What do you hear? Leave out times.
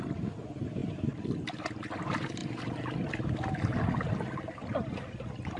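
Muddy water sloshing and splashing around a person wading waist-deep, with a few sharper splashes.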